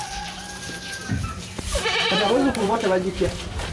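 A black-and-white cow giving a high, bleat-like cry, the call its owner's video likens to a human baby crying. One call is held for about a second at the start, and a louder, wavering call follows about two seconds in.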